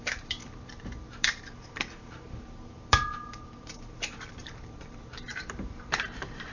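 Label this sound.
egg cracking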